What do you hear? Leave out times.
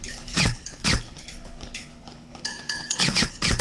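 Airsoft guns firing in short, rapid bursts, several times over.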